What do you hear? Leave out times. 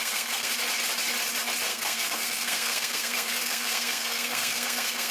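Electric mixer-grinder with a stainless-steel jar running at full speed, grinding whole dried turmeric into powder: a loud, steady whir with a steady hum.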